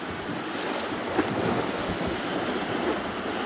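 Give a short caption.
Small waves surging and washing over and around a rock ledge at the water's edge, a steady rushing wash.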